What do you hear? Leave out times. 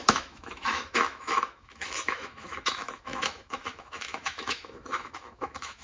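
A Pro-Line Hyrax 1.9-inch rubber RC crawler tire and its dual-stage foam insert being squeezed and worked together by hand: irregular rubbing and scraping of rubber and foam.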